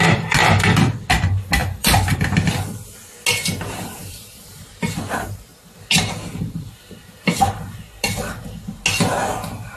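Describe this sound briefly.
A wooden spatula stirring and scraping chopped vegetables in a granite-coated cooking pot, in an irregular run of scrapes and knocks. The pot's glass lid clatters as it is lifted off and set down on the cooktop.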